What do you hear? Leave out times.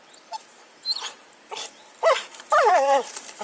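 Cocker spaniel whining: a few short cries.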